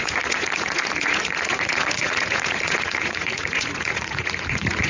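Crowd applauding, many hands clapping at once, thinning and dying down near the end.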